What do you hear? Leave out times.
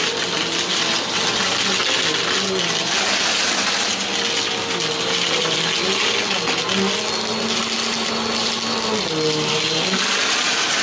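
Bissell upright vacuum cleaner running on carpet, sucking up dry crunchy debris that rattles and crackles up through it into the dust cup. The motor tone wavers up and down as the vacuum is pushed back and forth.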